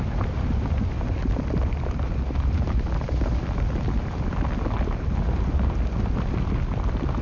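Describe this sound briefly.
Volcanic eruption: a steady low rumble from the erupting vent and flowing lava, with scattered sharp crackles and pops.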